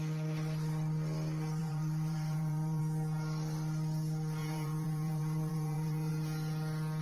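3018 hobby CNC router's spindle motor running steadily while the bit engraves a design into a flat sheet: one constant tone with overtones and a hiss above it. The sound drops away abruptly near the end.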